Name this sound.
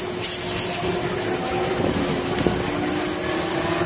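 machine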